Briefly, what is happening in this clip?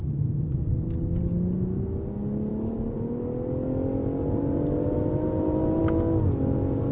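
A 2019 BMW X4 M40i's turbocharged 3.0-litre inline-six is accelerating, heard from inside the cabin.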